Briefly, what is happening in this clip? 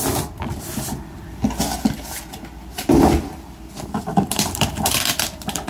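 Cardboard box and plastic shrink-wrap being handled and opened: rustling, scraping and crinkling.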